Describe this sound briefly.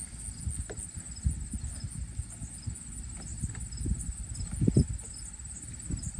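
Insects chirring steadily in the background, a high-pitched pulsing trill, over a low rumble with scattered soft thumps.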